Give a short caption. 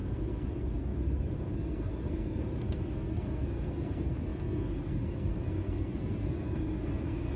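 Airliner cabin noise on the approach to landing: a steady, loud rumble of engines and airflow, with faint even tones running over it.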